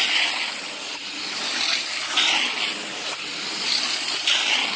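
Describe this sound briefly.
Carpet-cleaning extraction wand drawn over carpet.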